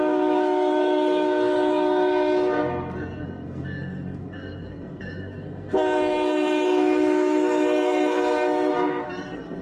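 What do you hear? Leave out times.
Union Pacific GP38N diesel locomotive's multi-tone air horn sounding grade-crossing warnings as the train comes up the street: a long blast, a short one and another long one.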